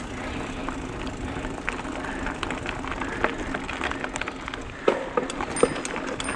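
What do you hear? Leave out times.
Mountain bike rolling fast over a rough dirt and grass trail, with the frame and parts rattling and clicking sharply over bumps above a steady rustle of the tyres.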